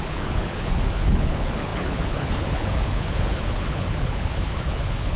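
Strong wind rushing over the microphone, a steady hiss with low gusty rumbles, the biggest gust about a second in.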